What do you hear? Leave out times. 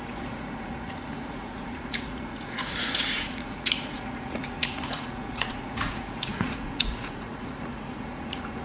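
Eating sounds of fried chicken being bitten and chewed: scattered sharp crunches and wet chewing.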